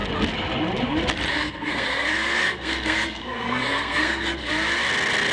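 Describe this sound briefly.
Nissan S15 Silvia drift car's turbocharged RB engine revving up and down hard through a drift, heard on board.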